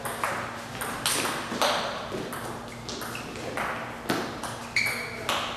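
Table tennis ball being hit back and forth in a rally, a sharp click off the paddles and table about every half second, some bounces leaving a brief ringing ping.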